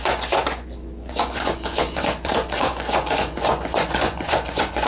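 Tarot cards being shuffled by hand: a rapid run of card clicks, about six a second, with a brief pause about a second in.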